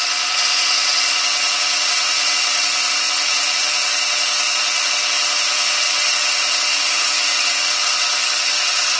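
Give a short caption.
Milling machine running steadily.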